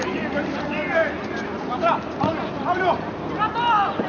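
Scattered short, indistinct shouts and calls from people on and around a football pitch during play, over steady open-air background noise.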